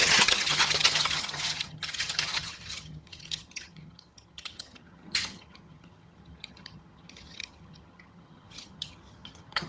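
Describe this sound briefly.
Paper wrapper of a Burger King Whopper crinkling and crumpling as it is unwrapped by hand, in irregular rustling stretches.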